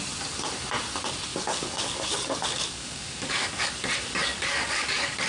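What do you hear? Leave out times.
Plastic cups being handled and scraped on a wooden tabletop.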